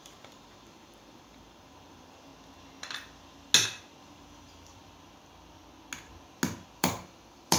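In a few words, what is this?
hammering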